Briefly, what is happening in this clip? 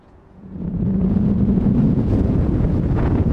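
Wind buffeting the microphone of a camera mounted outside a car at highway speed, mixed with road noise.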